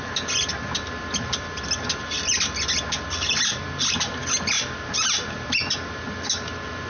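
A wrench turning the blank holder's fitting on an Amann Girrbach Motion 2 dental milling unit, giving off a run of short, irregular metal squeaks and scrapes, some rising quickly in pitch, as the holder is loosened.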